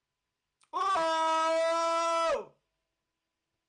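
A shofar blast: one loud, steady held note of about a second and a half, with a short upward bend as it starts and a falling drop-off as it ends.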